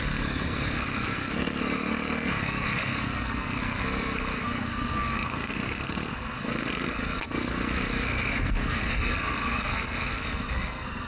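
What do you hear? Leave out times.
Dirt bike engine revving up and dropping back repeatedly as it is ridden through the gears over a rough trail, with occasional knocks and rattles from the bike over bumps.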